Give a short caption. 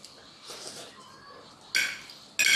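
Spoons and forks clinking and scraping on plates as two people eat rice, in irregular separate clicks with short gaps.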